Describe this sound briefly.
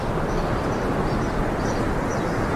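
Steady rushing background noise.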